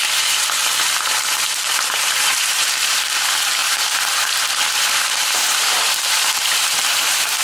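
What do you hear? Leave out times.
Hot oil in a nonstick frying pan crackling.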